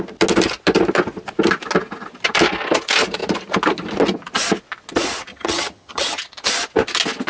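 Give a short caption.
Plastic fan parts and loose screws being handled and taken apart on a tabletop: a busy run of irregular clattering, knocking and scraping.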